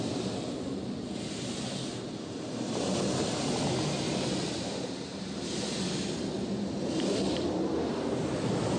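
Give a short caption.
A PDQ LaserWash 360 touchless car wash arm spraying water onto the car, heard from inside the cabin.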